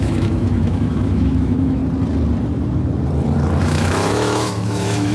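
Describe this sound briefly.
Race car engines running laps on a dirt oval, their pitch rising and falling again and again as the cars come off and back onto the throttle.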